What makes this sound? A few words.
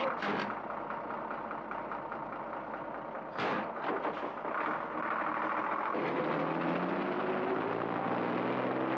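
bus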